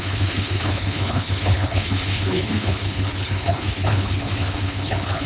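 Meat pieces sizzling in oil in a nonstick wok as a wooden spatula stirs them, a steady frying hiss with a few light scrapes of the spatula; the meat is being browned until crispy.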